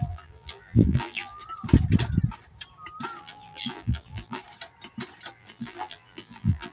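Village hand pump being worked by hand for a bath: several low thuds and water splashing with small clicks and drips. Birds call from the trees with short whistled notes.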